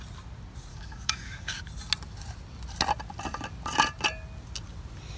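Stanley stainless steel coffee press flask being unscrewed and its plastic cap-cups pulled apart: a few light clicks and clinks of plastic on steel, with a short ringing clink about four seconds in.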